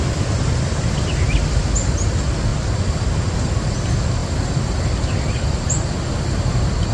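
Open-field ambience: a steady low rumble, a faint steady high insect drone, and a few short faint bird chirps scattered through it.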